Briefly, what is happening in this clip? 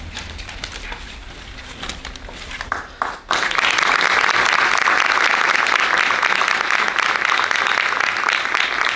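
Audience applauding.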